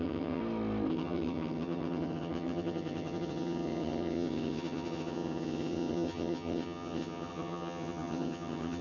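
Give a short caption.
1979 Yamaha IT 250's two-stroke single-cylinder engine being ridden off-road, revving up and falling back over and over as the throttle opens and closes and gears change.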